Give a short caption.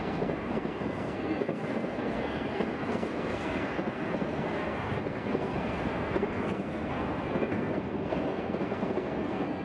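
A Union Pacific freight train's cars rolling past, their wheels running loudly and steadily on the rails.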